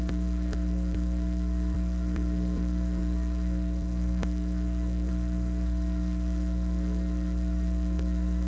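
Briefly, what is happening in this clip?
Steady electrical mains hum: a low, unchanging buzz with several higher overtones.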